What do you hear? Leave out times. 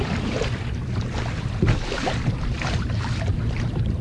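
Double-bladed kayak paddle dipping and splashing into choppy sea water with each stroke, over a steady rush of water and wind.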